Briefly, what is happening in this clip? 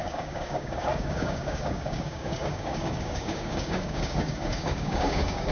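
Iga Railway Iga Line electric train pulling into a station, its wheels clacking over the rail joints and growing louder as it comes alongside.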